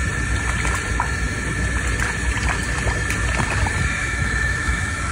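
Black Labrador retriever puppy wading in a shallow muddy puddle, its paws splashing and sloshing the water in small, scattered splashes.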